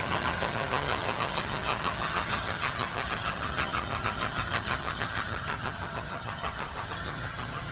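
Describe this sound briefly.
Gresley A3 Pacific Flying Scotsman, a three-cylinder steam locomotive, working hard with a rapid, even beat from its exhaust.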